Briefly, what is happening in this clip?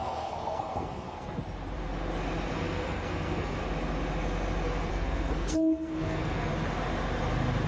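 A freight train of container wagons rolling past close by, a steady rumble with clattering wheels and swelling noise.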